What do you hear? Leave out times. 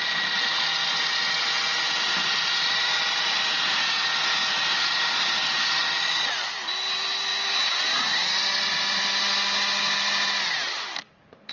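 Electric drill with a mixing paddle stirring two-part A&B pour foam, running at a steady whine.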